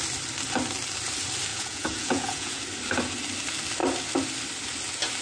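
Diced watermelon rind sizzling in a non-stick frying pan while a wooden spatula stirs it: a steady frying hiss with irregular knocks and scrapes of the spatula against the pan, the loudest about three and a half seconds in.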